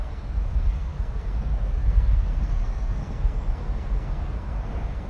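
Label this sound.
diesel railcar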